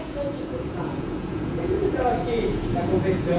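Crushed chocolate malt poured from a bucket into a mash vessel of dark wort: a steady rushing hiss that grows louder. A faint voice runs underneath.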